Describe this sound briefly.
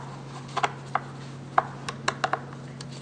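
Scattered clicks, knocks and rubbing as gloved hands unclip and handle plastic air-intake parts (air filter housing, mass airflow sensor) in a VW TDI engine bay.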